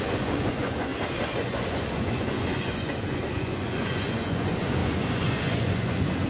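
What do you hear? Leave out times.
Double-stack container well cars of a CSX freight train rolling past close by: a steady rumble of steel wheels on the rails with a repeating clatter.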